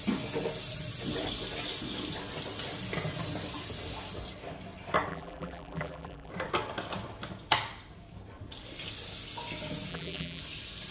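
Bathroom sink tap running water. It shuts off about four and a half seconds in, a few short sharp sounds follow in the quiet gap, and the tap runs again from about nine seconds in.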